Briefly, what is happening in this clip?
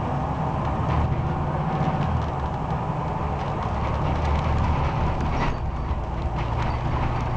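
Scania OmniCity bus heard from inside the passenger saloon on the move: a steady low drone of engine and road noise, with the interior fittings rattling and clicking throughout.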